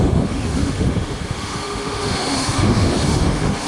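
Boeing 737 MAX 8's CFM LEAP-1B turbofan engines running steadily as the airliner taxis and turns at the runway end.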